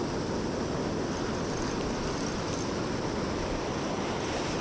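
Sea surf breaking on the shore: a steady, even rush of waves with no separate sounds standing out.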